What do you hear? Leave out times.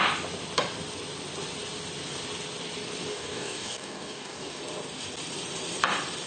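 Chef's knife cutting onion on a bamboo cutting board: a few separate cuts.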